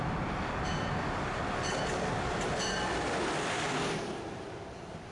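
Amtrak Acela Express electric trainset passing at speed along a station platform: a loud rush of wheels and air with rail clicks and brief high wheel squeals, dropping off about three and a half seconds in as the power car goes by.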